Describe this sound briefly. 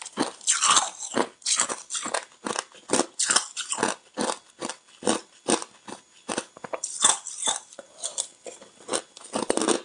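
A person biting and chewing hard, clear ice.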